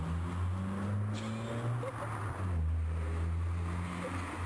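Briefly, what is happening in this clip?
An engine running steadily close by, its low hum drifting slowly up and down in pitch, under a steady rushing noise.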